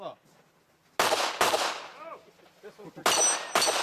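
Pistol-caliber carbine firing at steel targets: two quick pairs of shots, one pair about a second in and another about three seconds in. A thin, high ring of struck steel plates follows the second pair.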